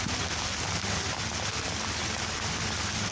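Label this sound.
horse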